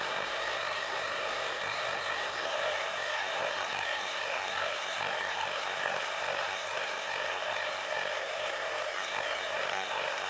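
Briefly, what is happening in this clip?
Handheld rechargeable tyre inflator (a small portable air compressor) running steadily as it pumps a bicycle tyre up from 0 PSI toward its 42 PSI set point.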